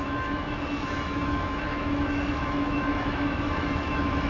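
Southbound BNSF manifest freight train approaching the crossing, its rumble growing steadily louder. A steady droning tone rises and dips over it.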